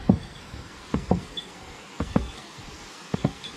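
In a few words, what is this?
footsteps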